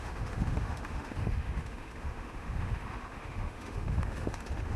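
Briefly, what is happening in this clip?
Wind rushing over the microphone and mountain-bike tyres rumbling over a dirt trail at speed, with occasional knocks and rattles from the bike over bumps.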